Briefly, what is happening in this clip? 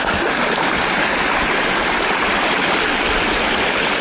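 Small snowmelt creek rushing steadily over rocks and branches.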